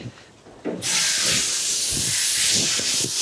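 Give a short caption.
Woven heat blanket being wrapped and pushed around a hot brazed cast-iron casting, giving a loud, even hiss of fabric rubbing close by, with soft knocks from handling.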